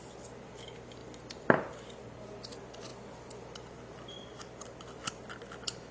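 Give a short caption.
Scattered clicks and taps of a polymer pistol magazine and its plastic grip-extension parts being handled, about ten in all.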